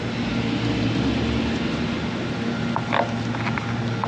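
Sharp metallic clicks and knocks from the Sportster's shift lever and mid-control linkage being fitted by hand: a quick cluster about three seconds in, then a few single clicks. A steady low background hum runs underneath.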